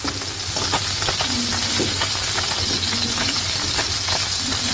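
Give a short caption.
Small freshwater fish frying in hot oil in an aluminium karahi: a steady sizzle, with a metal spatula stirring and scraping in the pan.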